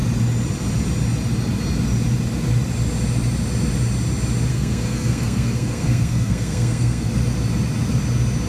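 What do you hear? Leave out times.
Steady cabin drone of a Boeing 717-200 on final approach: its rear-mounted Rolls-Royce BR715 turbofans and the airflow make a low hum with faint high whining tones.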